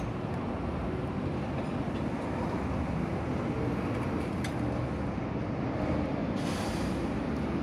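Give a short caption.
Steady rumble of vehicles and traffic.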